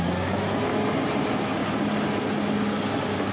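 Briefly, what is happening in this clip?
Caterpillar D6R XL crawler bulldozer's diesel engine running steadily as the dozer pushes its blade through soil.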